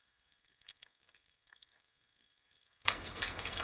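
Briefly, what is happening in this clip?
Sharp clicks and light clinks of hands handling a screwdriver and small metal parts on a workbench.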